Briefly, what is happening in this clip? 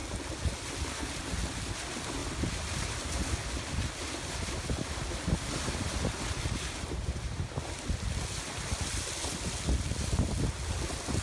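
Toyota 4Runner driving slowly through a shallow stream running over a gravel road: water splashing and hissing under the tyres over a low rumble of engine and tyres jolting on stones, with wind noise on the microphone.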